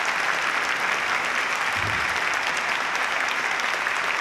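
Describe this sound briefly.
Audience applauding.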